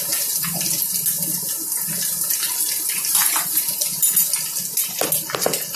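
Tempering of cashews, red chillies, cumin and pepper sizzling in hot ghee and oil in a kadai, with a steady hiss. A steel ladle stirs it, scraping and knocking against the pan several times in the second half.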